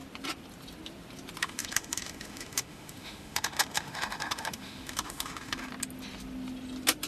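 Light, irregular clicks and taps of small metal parts and fasteners being handled and fitted while mounting a bracket and brake line holder, with a faint steady hum underneath.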